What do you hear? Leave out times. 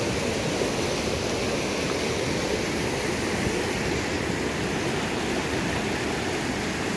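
Steady rush of a small rocky river, its water running over boulders and rapids.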